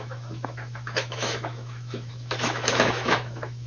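A few short rustling, breathy handling noises close to the microphone, the longest near the end, over a steady low electrical hum.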